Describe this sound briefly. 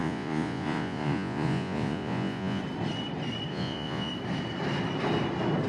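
CSX freight train's container flatcars rolling past: a steady rumble of steel wheels on rail.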